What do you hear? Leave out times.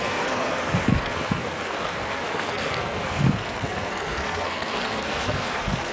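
Small sea waves washing and splashing against shoreline rocks, a steady hiss, with a few brief low bumps of wind on the microphone.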